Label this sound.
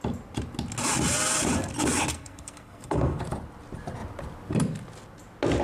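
drill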